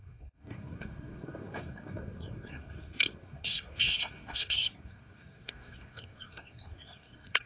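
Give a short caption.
Caged black francolins calling: three runs of quick, high, repeated notes.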